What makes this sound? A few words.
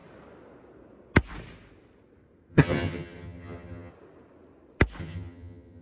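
firework cake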